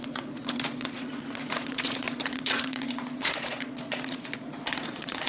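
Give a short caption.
Foil Pokémon booster pack wrapper crinkling with irregular sharp crackles as it is handled and opened.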